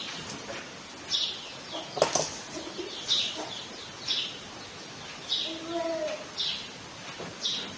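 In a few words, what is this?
bird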